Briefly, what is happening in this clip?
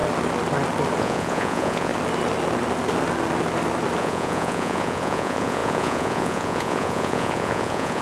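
Steady, even hiss-like noise with a faint low hum underneath; no one is speaking.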